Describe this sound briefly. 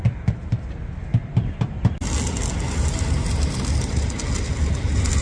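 Machinery noise.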